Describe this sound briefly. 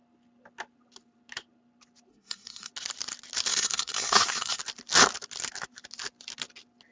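Trading cards being handled and shuffled in the hands: a few light clicks.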